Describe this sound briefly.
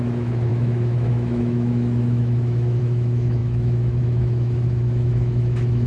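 ATR 72-500's Pratt & Whitney PW127 turboprop engines and six-blade propellers going to takeoff power, heard from inside the cabin.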